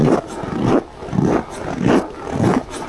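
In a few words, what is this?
footsteps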